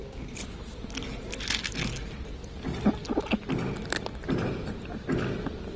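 Cat eating dry kibble: irregular sharp crunches and chewing as it bites through the pellets.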